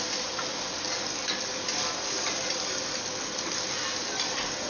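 Fried oyster (oyster omelette) sizzling as it fries on a hot pan, a steady sizzle with a couple of sharp clicks.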